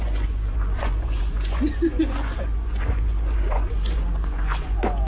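Nearby people's voices in low outdoor chatter, with three short voice sounds about one and a half seconds in, over a steady low rumble.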